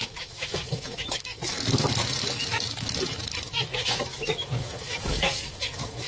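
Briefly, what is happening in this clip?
Zebra finches in a cage: many quick light taps and patter from feet and beaks on newspaper and dishes, with scattered short high chirps.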